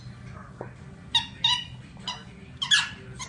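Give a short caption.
A Norwich terrier giving about a dozen short, high-pitched whimpers in irregular clusters while playing.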